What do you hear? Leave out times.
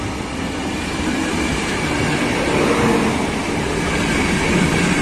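Passenger train coaches rolling past close by.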